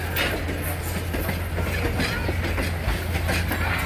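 Wooden railroad passenger coaches and a baggage car rolling past, their wheels clicking now and then over the rail joints above a steady low rumble.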